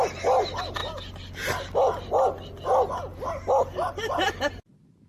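A dog barking in a rapid run of sharp barks, about two or three a second, that cuts off abruptly near the end.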